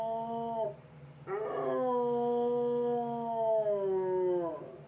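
A dog howling: one howl trails off about a second in, then a long howl of about three seconds is held steady and sags in pitch as it ends.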